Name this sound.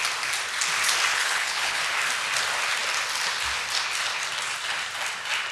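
applause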